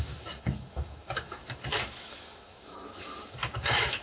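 A few light clicks and knocks as a clear polycarbonate lens with its plastic hinge fittings is pushed into place in a Lewmar portlight frame, with a denser cluster of knocks near the end.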